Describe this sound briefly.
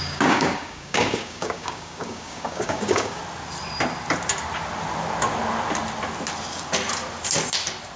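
A new Spectra Premium radiator being slid and worked down into a pickup's radiator support, with scattered knocks, clicks and scrapes as it bumps against the surrounding parts.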